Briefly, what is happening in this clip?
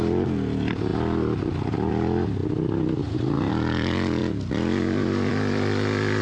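Engine of a 100-horsepower Power Wheels 4x4 build being driven hard, revving up and dropping back again and again as the throttle is worked through the corners, heard from close behind.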